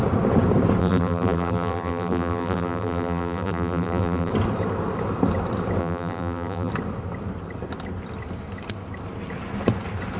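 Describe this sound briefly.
Steady engine and road noise heard from inside a moving car, with a few light clicks and rattles scattered through it.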